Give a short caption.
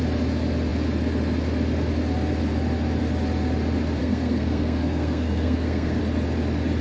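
Diesel engine running steadily at a constant speed, powering the hydraulic crane boom as it lowers a load on its hook.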